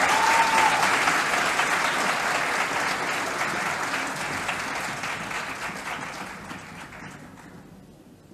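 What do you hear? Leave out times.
Concert audience applauding steadily.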